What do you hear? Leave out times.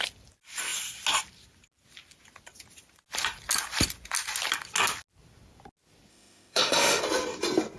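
A hand rubbing and scrunching flour in a steel bowl, in irregular bursts of gritty rubbing with a few sharp clicks against the metal.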